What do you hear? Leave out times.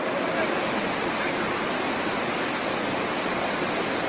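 Steady rush of water across a FlowRider surf simulator, its fast sheet of water spraying up the ramp under the riders' boards.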